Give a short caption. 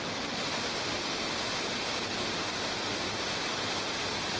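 Underground stream rushing and falling down a waterfall in a cave, a steady loud rush of water.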